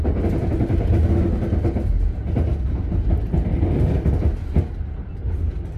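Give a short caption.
Train running, heard from inside the passenger carriage.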